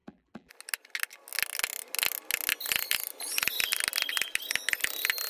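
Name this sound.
mallet and chisel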